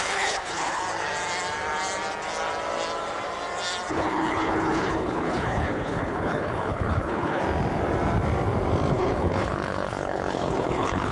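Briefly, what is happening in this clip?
Several racing motorcycle engines running hard as the bikes pass one after another, each rising and falling in pitch with acceleration and gear changes.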